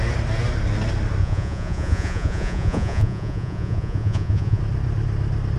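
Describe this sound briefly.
Motorcycle running on the road with a steady low rumble and road noise.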